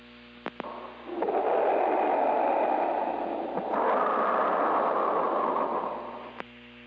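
CB radio receiver between transmissions: a low steady hum and a couple of clicks, then a loud rush of static from about a second in, brightening about three and a half seconds in, that drops back to the hum near the end.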